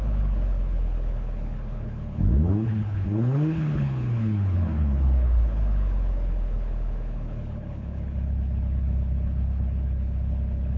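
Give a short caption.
Mazda Miata (NB) four-cylinder engine heard through a Roadster Sport 3 exhaust with no muffler baffle.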